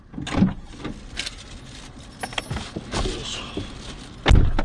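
Someone getting into a parked Daihatsu Hijet Cargo kei van, heard from inside the cabin: a string of knocks and rustles, then a door shut with a heavy thump about four and a half seconds in.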